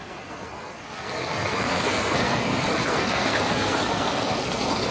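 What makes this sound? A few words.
creek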